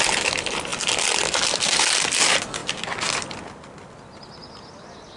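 Plastic food packaging crinkling and crackling as it is handled, a dense run of crackles that stops about three seconds in.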